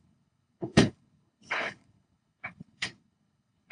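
A quiet pause holding a few faint, sharp clicks and one short breathy hiss near the middle.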